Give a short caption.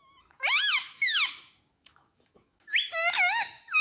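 Indian ringneck parrot vocalizing: two bursts of high-pitched notes that rise and fall in pitch.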